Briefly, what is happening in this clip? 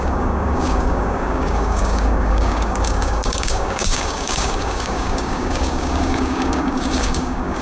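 Footsteps through dry leaf litter and brush, with twigs crackling and snapping.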